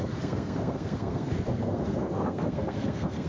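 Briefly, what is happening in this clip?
Sea surf breaking and washing up onto a sandy beach, a steady rush of water with wind buffeting the microphone.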